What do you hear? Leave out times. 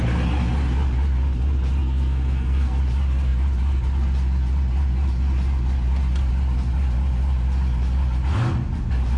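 Twin-turbo LS V8 idling steadily on ethanol, heard from inside the car, just after its throttle body was readjusted to bring down a too-high idle.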